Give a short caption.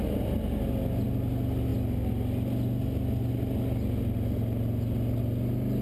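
Quad (ATV) engine heard from on board, running steadily at low speed.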